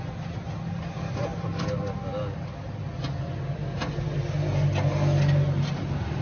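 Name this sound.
engine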